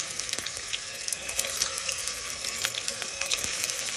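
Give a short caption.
Meatballs sizzling and crackling as they shallow-fry in hot oil in a pan, with many small pops and spits.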